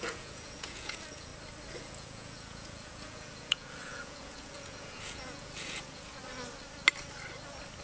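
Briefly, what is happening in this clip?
Close-up eating sounds: biting and chewing grilled chicken drumstick meat.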